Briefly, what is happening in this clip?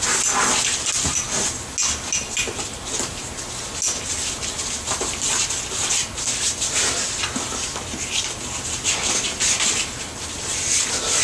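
Movement noise from someone exercising on TRX suspension straps: scattered short rustles and light clicks.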